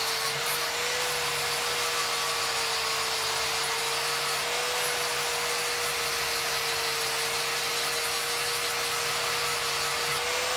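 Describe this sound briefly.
Handheld angle grinder with an abrasive sanding disc shaping a wooden knife handle. The motor runs steadily with a constant whine that wavers slightly as the disc is pressed in, over a continuous rasping of the disc on the wood.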